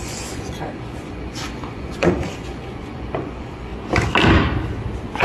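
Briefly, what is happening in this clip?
A series of about six sharp knocks and thumps from pieces of wooden countertop stock being handled.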